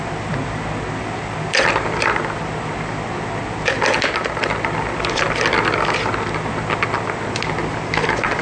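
Cat pawing at a plastic tiered ball-track toy: the balls knock and rattle around the plastic tracks in short bursts of sharp clicks, the loudest a little over one and a half seconds in, with more clusters through the second half.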